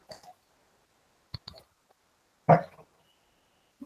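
A few faint, sharp clicks, with one louder knock about two-thirds of the way in.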